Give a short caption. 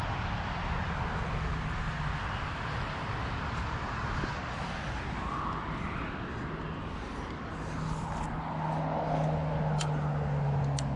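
Steady low rumble of passing road traffic.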